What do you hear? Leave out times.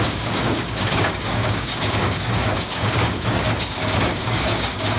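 New Holland small square baler running in the field, pulled by a tractor whose engine gives a steady low hum, the machine's pickup tines and works keeping up a dense, even clatter as it gathers and bales hay.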